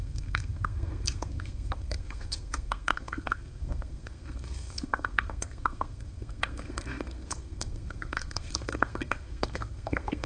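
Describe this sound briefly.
Unvoiced 'fishbowl' mouthing right at a fur-covered microphone: wet lip smacks and tongue clicks coming thick and fast, with no spoken words, over a faint low hum.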